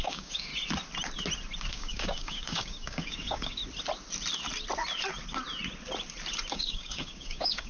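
Chickens clucking, with short high chirping calls scattered throughout, mixed with sharp clicks and knocks.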